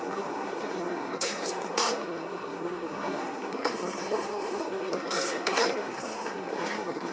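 A cooking utensil stirring and tossing chow mein noodles in a pan, scraping and clinking against the metal several times over a steady hiss from the frying.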